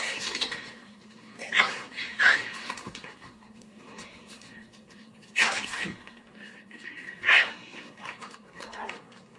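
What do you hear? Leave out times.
Small puppy barking in about six short, sharp, high-pitched yaps, guarding its food bowl against a bigger dog.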